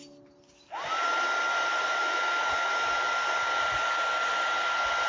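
Wagner HT400 heat gun switched on about a second in. Its fan runs with a steady rushing sound and a high whine that climbs quickly to a held pitch. It is switched off near the end, and the whine falls as the fan spins down.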